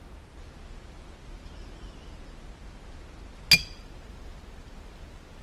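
A single sharp clink with a brief high ringing, as the dangling micro-quadcopter frame with its small motors knocks against a glazed ceramic dish, over a steady faint hiss.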